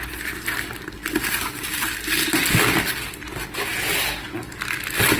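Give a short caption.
Shipping packaging being torn open and crumpled by hand.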